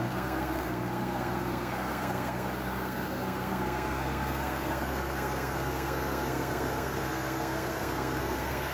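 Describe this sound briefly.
Sonalika 75 HP tractor's diesel engine running steadily under load while it drives a 4-foot rotavator through the soil.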